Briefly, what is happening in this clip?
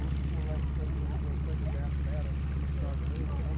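North American Harvard's Pratt & Whitney R-1340 Wasp radial engine running at low power with the propeller turning, as the aircraft taxis.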